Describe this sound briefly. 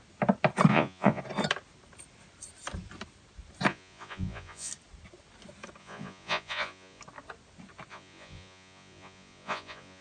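A metal battery clamp and sealed batteries handled inside the plastic cabinet of an Anchor Liberty portable PA speaker.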